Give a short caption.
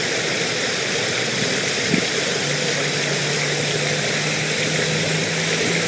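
Steady rushing of a shallow stream's flowing water.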